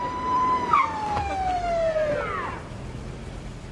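Police car siren sounding briefly: a single wail rising, then falling away over about two seconds, with a short yelp about a second in.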